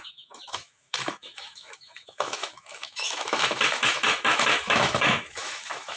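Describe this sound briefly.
A cardboard carton being handled and turned over: scattered light taps and scrapes.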